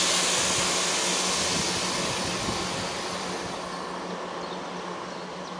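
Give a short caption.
Compressed air venting from a standing ICE high-speed train.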